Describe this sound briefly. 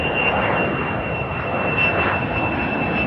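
Jet airliner engines running, a steady noise with a high whine that drifts slightly down in pitch.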